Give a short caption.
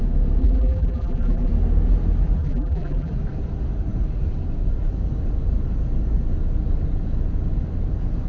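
Steady low rumble of a car's engine and tyres while driving.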